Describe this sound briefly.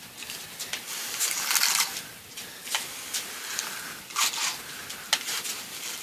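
A hairbrush drawn through long hair close to the microphone.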